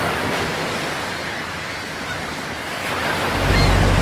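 Steady wash of sea surf with a few faint high chirps; about three and a half seconds in, the low rumble of a boat's engine comes in and grows louder.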